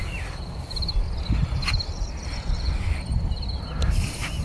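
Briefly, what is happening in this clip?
Meadow ambience: insects trilling steadily in a fast, high, pulsing buzz, with scattered short chirps and a low rumble of wind on the microphone.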